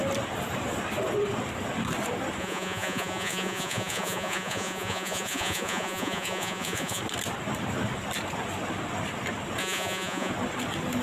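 Irregular light clicks and taps of a smartphone being handled, with rubber bands wrapped round it to clamp a freshly glued display while the glue dries, over a steady background hiss.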